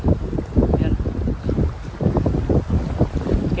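Wind buffeting the microphone: an uneven low rumble that gusts irregularly.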